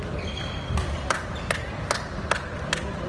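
A series of seven sharp, evenly spaced taps, about two and a half a second, over the background chatter of a large hall.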